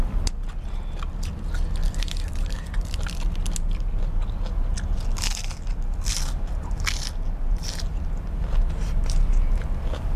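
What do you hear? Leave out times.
Close-miked chewing and biting of crisp raw lettuce, a run of wet crunches and clicks.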